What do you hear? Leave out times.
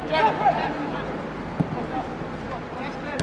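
Footballers shouting short calls to one another during a fast passing drill, with occasional sharp knocks of the ball being kicked.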